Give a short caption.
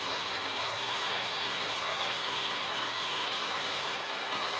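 Yamaha MT-09 Tracer's inline-three engine running at cruising speed under a heavy rush of wind and road noise, heard from a camera mounted on the motorcycle. The engine note holds steady.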